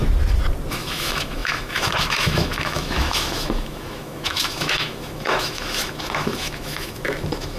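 Paper planner and stationery being handled: soft rustling of pages and plastic with scattered light clicks and taps, the sharpest about 1.5, 2.5 and 5.5 seconds in.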